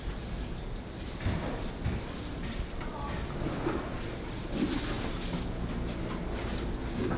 大展市場, Wugu Dist., New Taipei City - Traditional market
Preparing for market operation, Traditional market
Wugu District, 水碓路7-9號, 6 May